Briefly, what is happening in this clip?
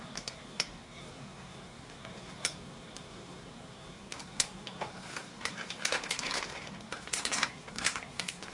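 A flour bag crinkling and rustling in the hand while flour is shaken out into a steel bowl.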